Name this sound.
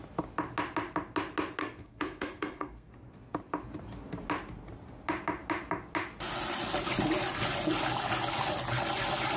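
knife chopping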